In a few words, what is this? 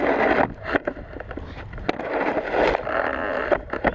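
snow shovel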